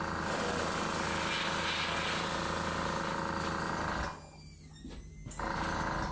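Airbrush hissing steadily as it sprays paint, over a low steady hum. The hiss cuts off suddenly about three and a half seconds in, then comes back in one short burst and stops again.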